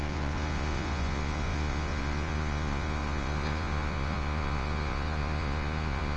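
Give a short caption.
Wheel loader's diesel engine running steadily close by, a low, even drone.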